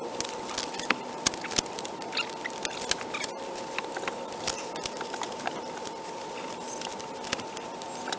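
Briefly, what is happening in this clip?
Irregular light clicks and taps of 10 mm copper microbore tube knocking and rubbing against itself as it is wound into a coil by gloved hands.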